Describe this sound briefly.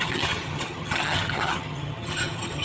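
Small metal jewellery-making tools being handled and set down on a table.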